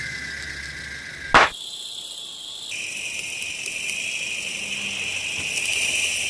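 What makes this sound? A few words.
clapperboard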